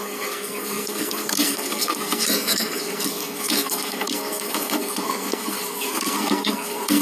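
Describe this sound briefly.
Small irregular plastic clicks and scrapes as wire-to-board connector plugs are worked loose and pulled off the amplifier circuit board of a Polytron XBR active speaker. A faint steady hum runs underneath.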